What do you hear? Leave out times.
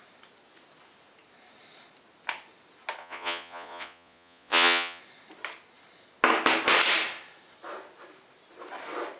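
Irregular metal clatters and scrapes from hands working on a stopped lathe, handling the tailstock drill, chuck and workpiece. The knocks and rattles come in uneven bunches.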